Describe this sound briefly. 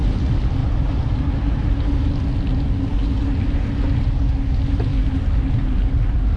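Wind rushing over an action camera's microphone while cycling, over a steady low rumble and hum.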